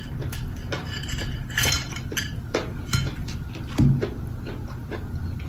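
Metal fork clicking and knocking against a plate while spearing banana fritters: a few light clicks, then one sharper knock just after three and a half seconds in.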